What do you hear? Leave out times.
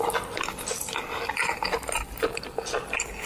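Close-up eating of McDonald's chicken nuggets: several loud, short crunches as the breaded nuggets are bitten, with quieter crackly chewing between the bites.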